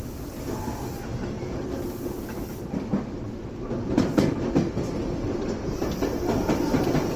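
Running sound of a Tobu 9050 series electric train, heard from inside the car: a steady low rumble of wheels on rail. Wheels clack over rail joints, a cluster of clacks about halfway through.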